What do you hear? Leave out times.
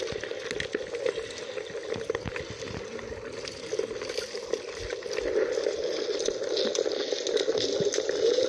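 Underwater sound over a pebble seabed: a steady, muffled water hum with many small clicks and crackles throughout.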